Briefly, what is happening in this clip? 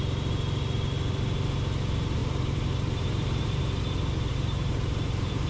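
Helicopter in flight heard from aboard: a steady, loud low drone of rotor and engine with a faint high whine above it that drifts slightly in pitch.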